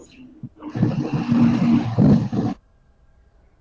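A garbled, noisy voice coming through an online call, lasting about two seconds from about a second in; no words can be made out.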